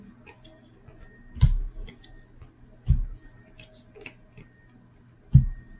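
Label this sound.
knocks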